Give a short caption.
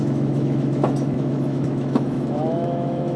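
CNC milling machine face-milling a large metal ring.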